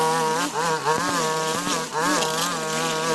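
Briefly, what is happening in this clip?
Husqvarna 542RBS backpack brush cutter's two-stroke engine running at high revs while cutting grass, its whine dipping and rising again and again.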